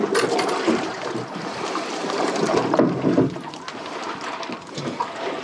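Water sloshing and slapping against the hull of a drifting boat, an uneven hiss that swells and fades, with a few faint clicks.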